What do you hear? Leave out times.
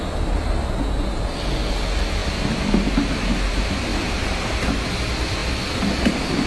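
Automatic double-side adhesive labeling machine running: steady mechanical noise of the conveyor and label applicators.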